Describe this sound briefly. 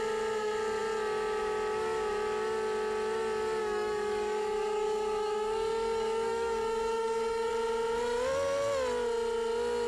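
QAV250 racing quadcopter's brushless motors and propellers whining steadily, heard close up from the onboard camera.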